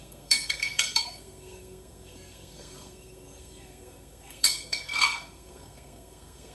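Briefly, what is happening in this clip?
A metal spoon clinking against a glass pasta-sauce jar while sauce is scooped out.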